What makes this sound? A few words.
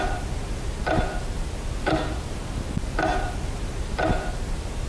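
clock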